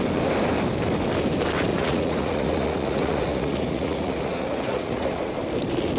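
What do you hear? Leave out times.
Wind rushing over the camera microphone with the Honda CBR954RR's inline-four engine running underneath as the bike rolls slowly through the paddock.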